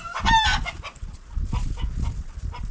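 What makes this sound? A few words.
rooster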